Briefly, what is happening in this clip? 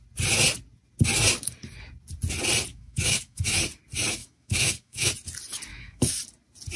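Green alcohol marker rubbed in repeated strokes over crepe paper, a dry scratchy rub with each stroke as the paper is coloured.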